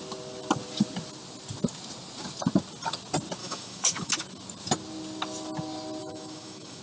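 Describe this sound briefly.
Scattered clicks, knocks and light rattles of small objects being handled and moved about as someone rummages through things.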